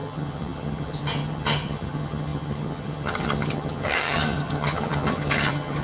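Crisp baked waffle cone being torn apart by hand, with a few small crunches and one loud crackle about three and a half seconds in, over a steady low hum.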